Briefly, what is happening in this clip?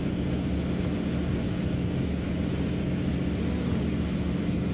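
Log truck's diesel engine running steadily under way, a constant even drone with no change in pitch or load.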